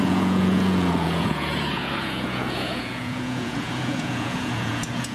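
Land Rover Defender's engine working under load as it climbs over rough dirt, its wheels churning loose soil. The engine note shifts and eases about a second in, and a few sharp clicks come near the end.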